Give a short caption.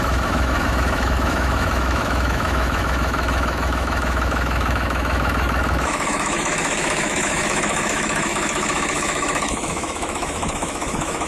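Tractor engine running steadily with a deep rumble.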